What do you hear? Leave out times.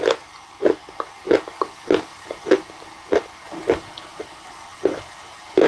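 Close-up chewing of a mouthful of pasty blue Uzbek edible clay.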